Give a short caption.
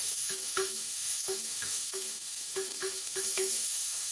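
Ginger-garlic paste sizzling in a little hot oil in a nonstick frying pan.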